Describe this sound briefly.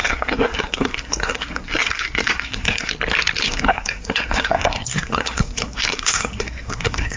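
Close-miked chewing of gummy jelly candy.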